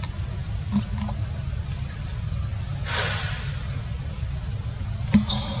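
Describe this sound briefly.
Steady high-pitched drone of an insect chorus, with a low rumble underneath.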